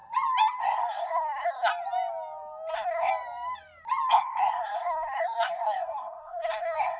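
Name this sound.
dog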